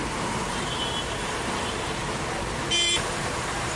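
Steady street traffic noise, with one short horn toot about three seconds in.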